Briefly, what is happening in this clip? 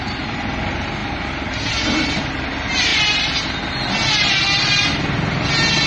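Isuzu NMR71 light truck's diesel engine running as the truck drives slowly.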